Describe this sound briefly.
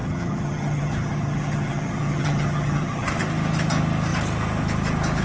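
John Deere riding lawn tractor engine running steadily while towing a cart.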